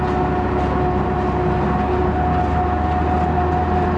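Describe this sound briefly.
Claas Jaguar 970 self-propelled forage harvester chopping maize, its V12 engine and crop flow running steadily at full work with a high steady whine over the machinery noise, together with the engine of a Fendt 824 Vario tractor travelling alongside with the silage trailer.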